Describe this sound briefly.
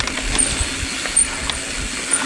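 Mountain bike ridden down a rough dirt singletrack over roots, with a low rumble from the tyres and scattered rattles and knocks from the bike.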